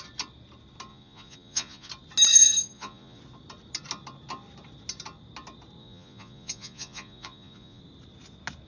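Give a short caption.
Hand ratchet clicking in irregular runs and metal tools clinking while a 14 mm brake caliper bolt is worked on.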